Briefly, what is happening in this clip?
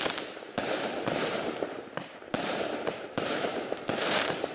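Svea Sledgehammer 108-shot fireworks cake, with 19, 25 and 35 mm tubes, firing a rapid, unbroken string of shots and bursts over constant crackling, with several short whistles falling in pitch.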